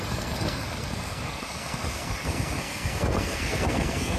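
Wind buffeting the microphone over the hiss of cars driving on a wet road, with stronger gusts about three and four seconds in.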